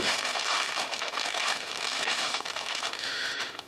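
Thin clear plastic bag crinkling and crackling as fingers work it open to free a small vinyl figure's pieces. A single sharp click comes a little past two seconds in.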